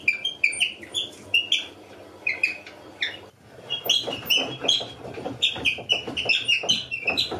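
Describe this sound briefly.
Quick, irregular bird-like chirping squeaks from the homemade table saw's blade-tilt mechanism as it moves: a dry squeak that calls for lubrication.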